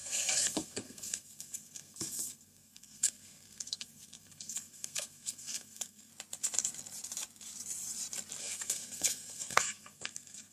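Cardboard puzzle box and a folded paper leaflet being handled: rustling, sliding and crinkling of paper and card with scattered light clicks, and one sharp snap near the end.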